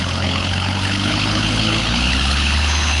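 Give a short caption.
Heavy diesel engine of a bulldozer running steadily.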